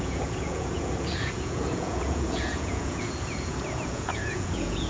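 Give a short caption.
Outdoor ambience carried by a steady, high-pitched insect chorus.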